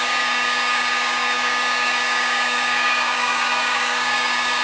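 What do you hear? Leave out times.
Electric heat gun running steadily, a constant blowing rush with a steady motor hum, its nozzle held on a crimped wire connector to shrink it.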